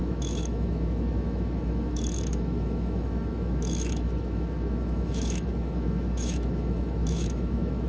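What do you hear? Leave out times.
Ratchet handle with a 3/4-inch socket cranking the forcing screw of a harmonic balancer puller to draw the pulley off a Ford 5.4L V8, its pawl giving one short bright click per stroke.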